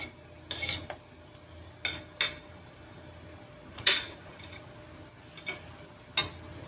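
A small wire-mesh strainer clinking and scraping against a plate as vegetables are pushed off into a wok of water: about ten sharp, irregular clinks, the loudest a little past the middle.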